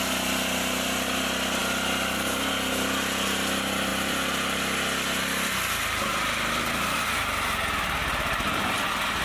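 Small engine of a homemade mini tractor running steadily as it drives. About halfway through the sound turns to a closer, rough, rapid pulsing of the engine's firing strokes.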